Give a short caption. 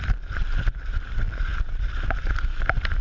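Water sloshing and splashing around a camera worn on a swimming dog's back, with a heavy low rumble and constant small clicks and crackles of water hitting the camera.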